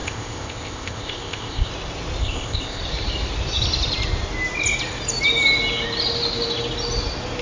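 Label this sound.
bird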